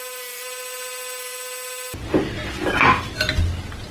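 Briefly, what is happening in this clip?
Peugeot bench grinder running at a steady speed with a polishing wheel, a quiet, even whine as a metal lantern part is held against the wheel.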